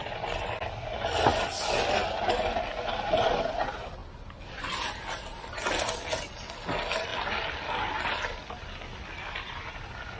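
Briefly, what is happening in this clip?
Long-handled concrete groover scraping through wet concrete, pushed and pulled along a control joint in repeated rough strokes of uneven length.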